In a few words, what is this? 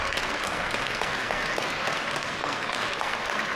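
audience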